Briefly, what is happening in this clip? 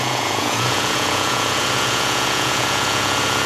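Sewing machine running at a steady high speed, stitching a dense satin-stitch fill for free-motion embroidery.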